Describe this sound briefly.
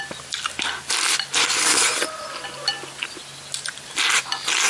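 A person eating rice soaked in sour soup with chopsticks: repeated slurps and chewing, in short irregular bursts.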